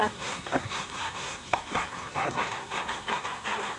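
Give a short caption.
Newborn puppies nursing at their mother: faint, rapid wet smacking and breathing, with a few short squeaks.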